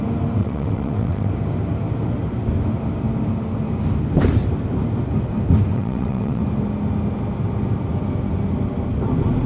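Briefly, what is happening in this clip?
Inside a 2010 NABI 40-SFW transit bus, its Cummins ISL9 diesel engine and drivetrain running with a steady low rumble.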